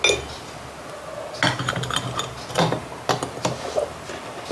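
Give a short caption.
Glass teapot, stainless-steel tea infuser and lid being handled.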